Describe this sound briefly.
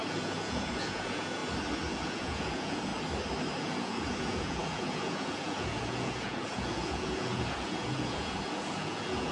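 A steady machine whirring, even and unbroken throughout.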